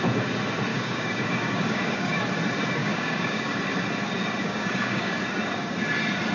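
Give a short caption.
Loud, steady machinery din of a railway locomotive and carriage repair workshop.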